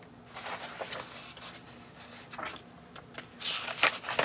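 Paper pages of a booklet rustling as they are handled and turned: a few soft swishes, the loudest near the end with a couple of crisp flaps.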